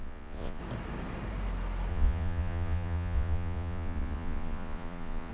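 Heavy car door shutting with a solid knock, then the 6.9-litre naturally aspirated V8 of a 1980 Mercedes W116 S-Class running, its low rumble swelling for a couple of seconds and then easing off.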